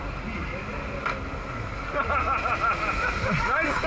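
Electric motors of small racing go-karts whining, the whine rising and falling in pitch in repeated swoops from about halfway in and growing louder toward the end, over a steady background noise with one sharp click early.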